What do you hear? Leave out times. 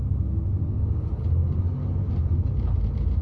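Alexander Dennis Enviro400 double-decker bus's diesel engine idling at a stop, heard from inside on the upper deck.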